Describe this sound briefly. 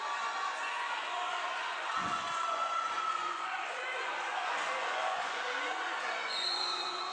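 Game sound in a wheelchair basketball hall: crowd and player voices with a basketball bouncing on the hardwood.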